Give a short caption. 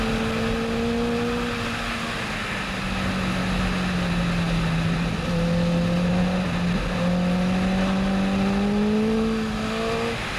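Honda sportbike's inline-four engine running hard on track, its pitch falling and climbing again several times, under a heavy rush of wind on the on-board microphone.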